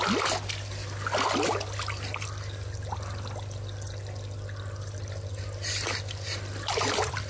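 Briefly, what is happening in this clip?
Pond water splashing and sloshing in short, uneven bursts as a pole-mounted tool is pushed and dragged through it. A steady low hum runs underneath.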